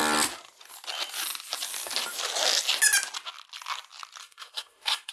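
Electric balloon inflator runs for under a second, inflating a 160 latex modelling balloon, then the latex balloon rubs and squeaks as it is handled, with one sharper squeak about two and a half seconds in.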